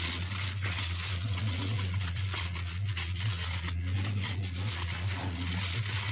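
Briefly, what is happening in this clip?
Crepe paper rustling and crinkling as hands press and shape the petals of a paper rose, in many small irregular crackles, over a steady low hum.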